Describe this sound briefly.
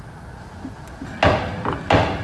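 Metal spatula and glass pan lid clattering and scraping against a frying pan as a flatbread is turned over and covered.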